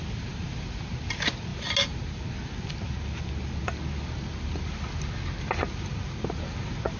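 Wooden chopsticks click against a metal mixing bowl while dipping sweet potato slices in batter: a few sharp taps, the loudest about two seconds in and a quick pair about five and a half seconds in. A steady low hum runs underneath.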